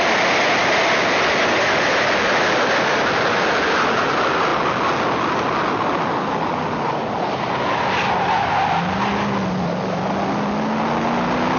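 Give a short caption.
Factory Five roadster race car's V8 engine running hard under throttle, heard from the cockpit with wind rushing over the microphone.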